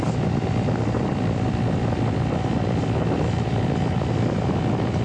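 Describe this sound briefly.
Homemade electric RC seaplane's motor and propeller running steadily with a thin whine, under a heavy rush of wind on the microphone.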